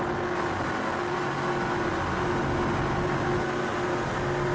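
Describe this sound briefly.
Twin 1200 hp Mercury engines of an MTI 48 offshore powerboat running steadily at speed: an even engine drone with no change in pitch, under a rush of wind and water.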